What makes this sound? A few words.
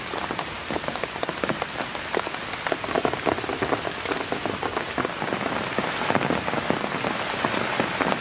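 rain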